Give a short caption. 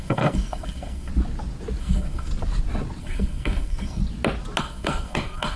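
Cleaver blade knocking sharply against a small stick of wood, chopping at it in quick runs of light taps. A low steady rumble runs underneath.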